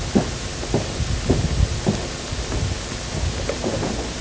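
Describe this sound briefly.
Wind buffeting a camcorder's built-in microphone, a low uneven rumble broken by irregular knocks from handling the camera while walking.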